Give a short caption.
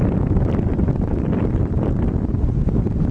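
Wind buffeting the microphone, a steady low rumble.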